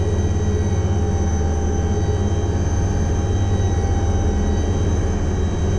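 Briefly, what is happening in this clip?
Alouette III helicopter running steadily: a constant high turbine whine from its turboshaft engine over a heavy low rotor drone, with no change in pitch or level.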